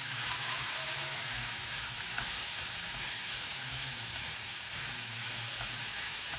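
Chopped vegetables sizzling in hot ghee in a small aluminium pressure cooker: a steady frying hiss. A wooden spoon stirring and scraping through them adds a few faint ticks.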